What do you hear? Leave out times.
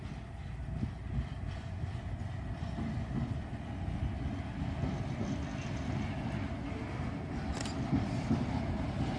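A slow freight train of tank wagons pushed by a PKP Cargo SM42 diesel-electric shunting locomotive, coming steadily closer and louder.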